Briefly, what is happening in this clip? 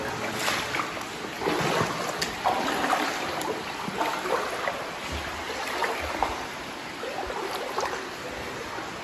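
Someone wading through shallow cave water: irregular sloshes and splashes over a steady hiss of water.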